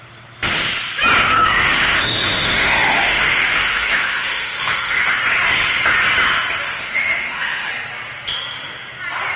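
Many voices of players and spectators shouting and cheering during a volleyball rally in a gym hall. The noise starts suddenly about a second in and goes on loudly, with several voices overlapping.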